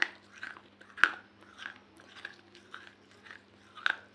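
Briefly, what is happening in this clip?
Close-up chewing and biting of brittle baked clay pot pieces.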